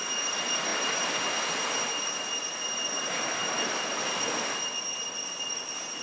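Gentle sea waves washing onto a sandy beach: a steady rushing hiss that swells and eases every second or two, with a thin, steady high-pitched whine over it.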